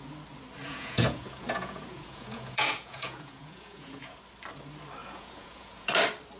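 Metal hand tools and parts clinking and knocking as they are picked up and set down on a workbench: four or five sharp clacks, the loudest about two and a half seconds in and again near the end.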